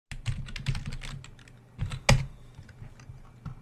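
Typing on a computer keyboard: a quick run of keystrokes, then one loud click a little past two seconds in, and a few lighter taps near the end.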